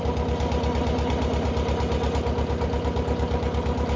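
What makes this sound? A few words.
boat engine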